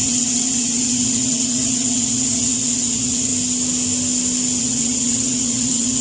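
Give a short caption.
Aluminium stovetop pressure cooker on a gas burner, steam hissing steadily from its valve, with a constant low hum underneath.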